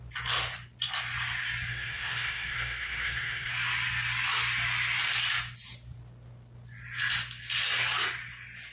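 Small robot car's electric drive motors running in stop-and-go spurts as it steers: one long run of whirring noise, then shorter bursts, over a steady low hum.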